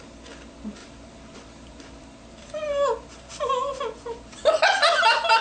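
Two short, high-pitched whimpering cries with falling pitch, a reaction to the burn of spicy chips, then from about five seconds in loud laughter in quick pulses.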